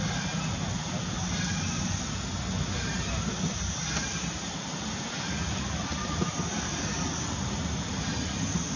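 Steady background noise: a low rumble with an even hiss over it, with faint voices far off.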